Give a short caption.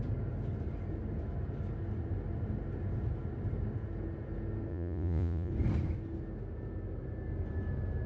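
Ride noise inside a Scania CityWide LF CNG 12 low-floor city bus under way: the low rumble of its natural-gas engine and running gear with a steady whine on top.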